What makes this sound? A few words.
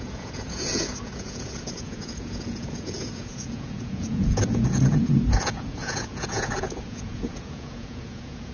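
pencil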